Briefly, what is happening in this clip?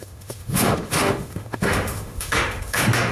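About five irregular thumps and bangs from a large Colorbond sheet-steel valley gutter being stepped on and worked into place, the thin steel flexing and banging underfoot.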